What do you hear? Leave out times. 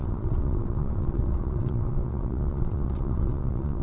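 Steady road noise inside a car cruising at highway speed: tyre rumble on asphalt with a constant low hum from the engine and drivetrain.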